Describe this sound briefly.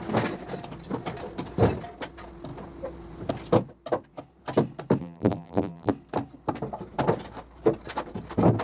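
Knocks and clanks of concrete wall formwork being stripped and handled, with runs of rapid knocking, over a steady hum.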